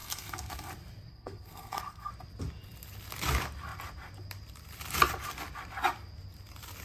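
Kitchen knife chopping fresh spinach on a wooden chopping board: irregular cuts about one a second, each a short knock of the blade against the board with the rustle of leaves being cut. The loudest strokes come a little past halfway.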